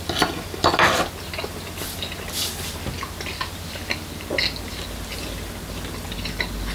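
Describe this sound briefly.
Close-up chewing of a mouthful of beef Wellington: irregular wet mouth clicks and smacks.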